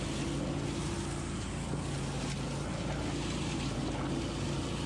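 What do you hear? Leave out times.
A 20 hp Billy Goat leaf vacuum running steadily at full speed, its engine and impeller making a loud, even drone, with scattered clicks as leaves and debris are sucked up the intake hose.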